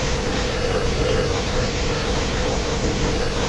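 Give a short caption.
A steady single pure tone, a constant hum a little below 500 Hz, over faint even hiss.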